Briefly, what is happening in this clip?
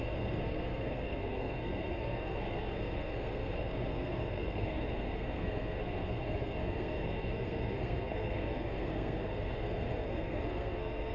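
Cabin noise of an AS365 N3 Dauphin helicopter in flight: the steady drone of the main rotor and twin turboshaft engines, with a faint high whine over it. The sound is loud and holds constant throughout.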